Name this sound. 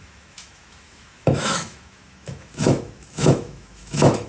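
kitchen knife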